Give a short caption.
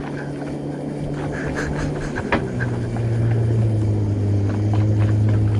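A boat's engine running steadily.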